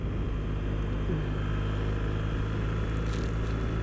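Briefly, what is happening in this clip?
Triumph Bonneville parallel-twin engine running at a steady cruise, with wind and road noise over the riding camera.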